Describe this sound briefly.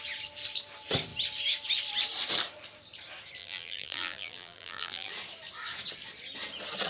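Metal shovel scraping and chopping through a heap of cement mortar on a cement floor, in repeated uneven strokes.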